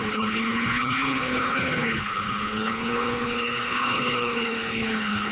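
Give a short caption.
Snowmobile engine under way, revving up and down over and over with the throttle, with a rush of wind and snow noise.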